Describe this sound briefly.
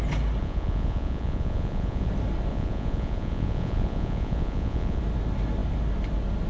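Semi truck driving at road speed, heard from inside the cab: a steady low engine and road rumble.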